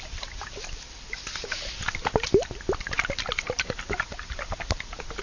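Fingernails tapping and clicking on a glass Ferragamo Signorina perfume bottle held close to the microphone: many quick, irregular taps. Around the middle come a few short watery gurgles, the perfume sloshing inside the bottle.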